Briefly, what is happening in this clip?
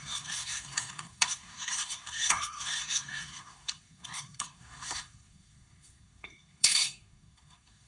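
Breadcrumbs frying in melted butter in a stainless steel pan: sizzling, with a spoon stirring and clicking against the pan.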